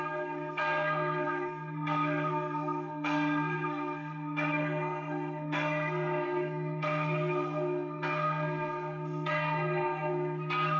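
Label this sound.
church bell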